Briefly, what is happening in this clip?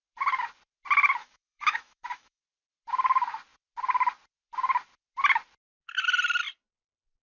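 Raccoon calling: a quick series of about eleven short, high-pitched calls, a few of them longer than the rest.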